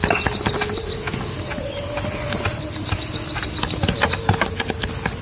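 Bamboo skewer knocking on a wooden chopping block as it is jabbed through raw chicken drumsticks: irregular light taps, several a second, loudest near the start, over a steady high-pitched whine.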